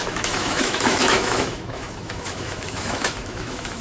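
Newspaper wrapping and shredded-paper packing rustling and crinkling as a plant is unwrapped. The rustling is loudest in the first second and a half, then softer, with one sharp click near the three-second mark.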